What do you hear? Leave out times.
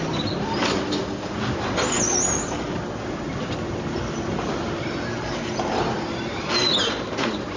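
Handling noise from a GoPro strapped to the body of a child running and climbing through a jungle gym: steady rumbling and rubbing with scattered bumps. Several short, high, shrill squeals cut through now and then.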